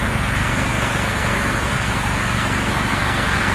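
Trailer-mounted GCS air-powered grain cleaner running, driven by a small single-phase generator that also runs its fan and two pencil augers: a steady engine hum with an even hiss over it.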